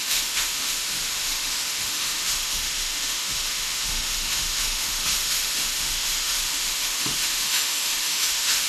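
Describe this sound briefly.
Eggs sizzling in butter in a small skillet beside a pan of frying rice and vegetables: a steady frying hiss, with light scrapes and taps as a spatula breaks the eggs up.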